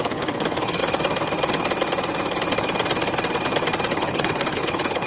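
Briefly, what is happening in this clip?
Juki computerized home sewing machine stitching a buttonhole with its buttonhole foot.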